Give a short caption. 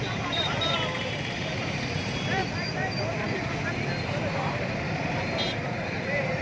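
Crowd of onlookers talking over one another in a steady murmur of voices, over a continuous low rumble of street noise.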